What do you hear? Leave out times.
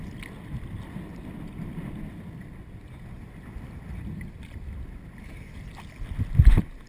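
Sea water sloshing and slapping against a camera at the ocean surface.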